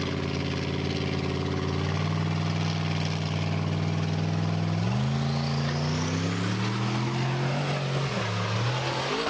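Turbocharged formula offroad buggy's engine running at a steady pitch, then revving hard from about halfway. Its pitch climbs in steps with a high whine rising over it, then drops and fades near the end.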